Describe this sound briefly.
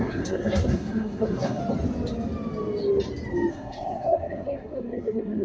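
Electric traction motor whine of a Proterra Catalyst E2 battery-electric bus, heard from inside the cabin.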